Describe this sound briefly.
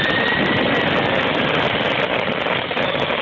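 Traxxas Stampede VXL's brushless motor and drivetrain whining on an 11.1 V LiPo at part throttle, the pitch rising and falling several times as the truck speeds up and eases off. Loud road noise from its foam tyres on asphalt comes through, heard from a phone riding on the truck.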